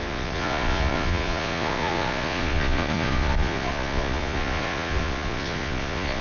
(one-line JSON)
{"title": "malo (vi) - domus artium, dicembre", "date": "2008-12-15 21:24:00", "latitude": "45.66", "longitude": "11.40", "altitude": "121", "timezone": "Europe/Berlin"}